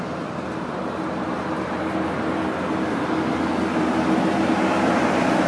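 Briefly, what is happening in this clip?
Coach bus approaching across a paved lot, its engine and tyre noise growing steadily louder. A steady low hum runs underneath.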